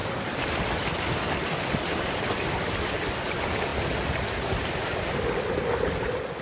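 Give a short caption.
Shallow brown floodwater rushing and splashing across a dirt road.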